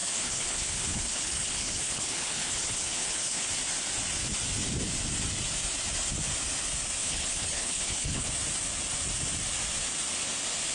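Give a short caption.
Steady rushing of the Ouzoud waterfalls, with wind buffeting the microphone in irregular low thumps.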